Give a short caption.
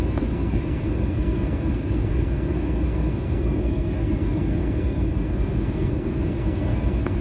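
Airliner cabin noise on the approach to landing: a steady, loud rumble of engines and airflow, with faint even tones running over it.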